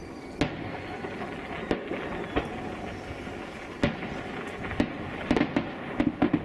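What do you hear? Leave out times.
Fireworks exploding.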